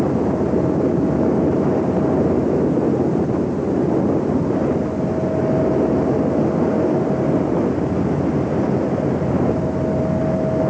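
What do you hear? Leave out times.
Steady drone of the train ferry M/S Dronning Ingrid under way, heard on its open deck.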